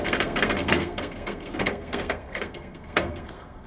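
A 1 lb propane cylinder being screwed by hand onto the regulator of an old Coleman two-burner propane stove: a run of quick scraping, clicking strokes of the metal threads and fittings as it turns, then one sharper click a little after three seconds in.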